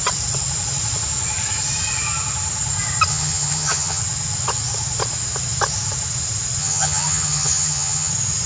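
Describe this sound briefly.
Outdoor ambience: a steady high-pitched insect drone over a low rumble.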